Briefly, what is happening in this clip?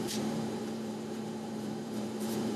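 Steady low electrical hum of a quiet small room, with a few faint short crackles of a paper tissue pressed and held against the lips.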